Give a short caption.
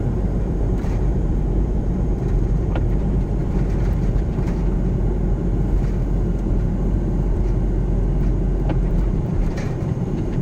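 Steady low rumble of a car driving slowly on a snow-covered road, heard from inside the cabin: engine and tyres on packed snow.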